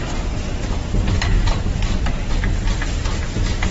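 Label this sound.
hex key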